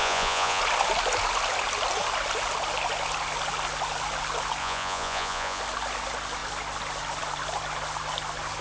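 Shallow stream water running and trickling steadily, easing off slightly in level. A faint steady low hum sits underneath.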